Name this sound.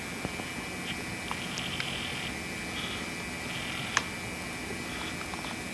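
camcorder noise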